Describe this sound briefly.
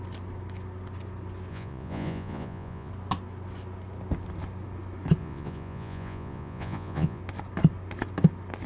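2020 Panini Legacy football cards being flipped through by hand.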